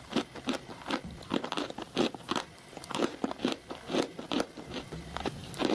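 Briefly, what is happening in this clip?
Close-miked crunchy bites into dry, crumbly clay-like blocks.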